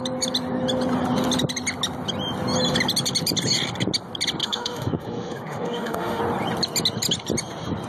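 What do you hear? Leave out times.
Prairie dogs squabbling over food.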